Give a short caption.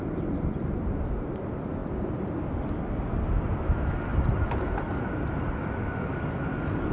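Boeing 777-200ER jet climbing out after takeoff.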